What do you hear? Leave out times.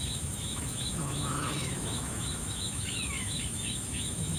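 Outdoor ambience with birds chirping over a steady background hiss.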